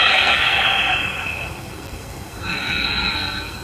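A woman breathing slowly and deliberately through her nose with her mouth closed, faint: one long breath fading out over the first second and a half, then a shorter one from about two and a half seconds in.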